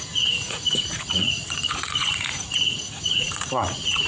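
Crickets chirping in a steady, even rhythm, about two chirps a second, with small crunching clicks of people chewing crispy roast pork skin. About three and a half seconds in comes a short, falling vocal exclamation, the loudest sound here.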